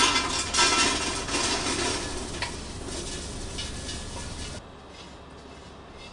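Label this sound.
cooking pot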